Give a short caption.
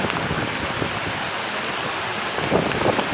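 Small hail pellets falling on street pavement and asphalt, a steady pattering hiss.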